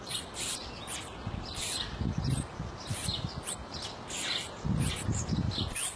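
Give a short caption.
Sanhaço (Thraupis tanager) nestlings begging with rapid high-pitched chirps.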